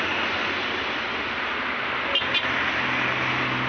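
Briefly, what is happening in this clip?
Steady road traffic noise of cars and motorcycles passing on a highway.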